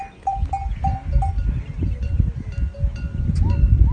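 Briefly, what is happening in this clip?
Outdoor sounds around a herd of browsing camels.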